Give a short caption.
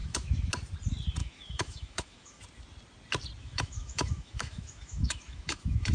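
Heavy bush knife chopping and shaving a thin wooden stick against the ground: irregular sharp wooden knocks, with short pauses between runs of strokes.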